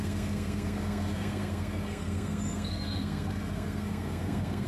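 Steady low drone of distant engine noise. A few faint, short high chirps come about halfway through.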